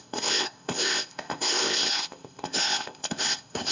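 Gritty red soil being scraped and rubbed by hand, a run of short, uneven rasping strokes.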